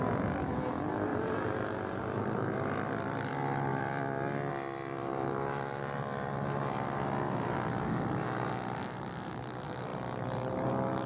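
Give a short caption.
Several off-road motorcycle engines racing on sand, overlapping, their pitch rising and falling as the bikes accelerate and slow round the corners.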